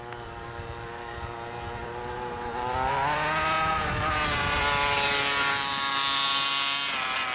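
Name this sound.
RC car engine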